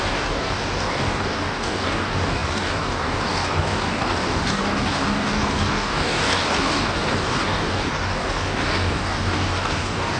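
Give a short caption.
Steady rushing of wind and water at the waterside, with a low steady hum underneath.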